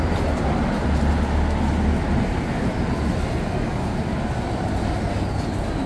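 City street traffic: a steady wash of road noise with a vehicle's low engine rumble that swells briefly about half a second in.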